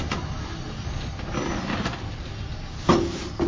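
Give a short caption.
Thin wooden rolling pin knocking and rolling on a low wooden board as flatbread dough is rolled out, with scattered clicks and taps, over a steady low rumble.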